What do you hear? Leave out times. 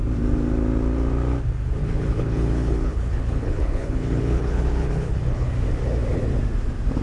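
Husqvarna Nuda 900's parallel-twin engine under way, accelerating through the gears.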